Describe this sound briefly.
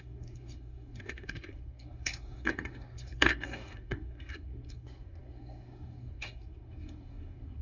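Small brass rifle cases (300 Blackout) clicking and clinking as they are handled and worked through a Lee C reloading press with a flaring die.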